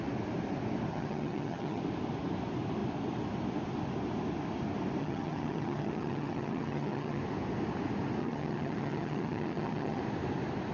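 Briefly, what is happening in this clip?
Whitewater of a small waterfall and the rapids below it, rushing steadily over rocks.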